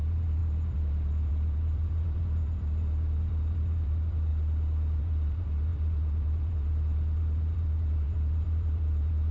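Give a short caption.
Cessna 152's four-cylinder Lycoming O-235 engine and propeller running at an unchanging pitch, a loud, steady low drone.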